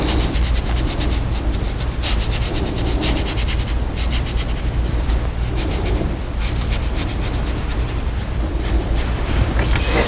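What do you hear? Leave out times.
Small paintbrush scratching lightly across heavy 300 lb watercolor paper in runs of short, quick strokes while a thin line of paint is laid along an edge. A low steady hum sits underneath.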